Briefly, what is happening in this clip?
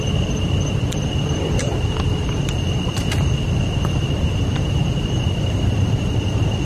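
Crickets singing in a steady, continuous high-pitched chorus over a low rumble of handling noise from the moving camera.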